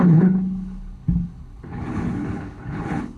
The sound of table when pushed or moved from its place.